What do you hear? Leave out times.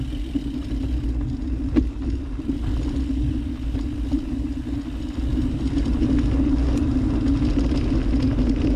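Mountain bike rolling down a dirt singletrack, heard as wind and tyre-and-trail rumble on the bike's camera microphone.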